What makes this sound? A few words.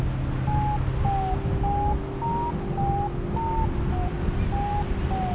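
variometer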